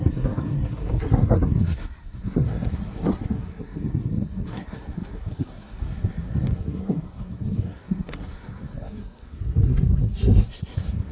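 Wind buffeting the microphone on an open boat: an uneven low rumble in gusts, strongest at the start and again about nine and a half seconds in.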